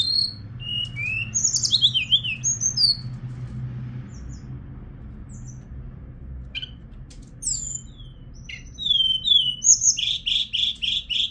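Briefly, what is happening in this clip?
Hill blue flycatcher (Cyornis whitei) singing: varied phrases of high whistles, chirps and fast trills, in several bouts with short pauses between them.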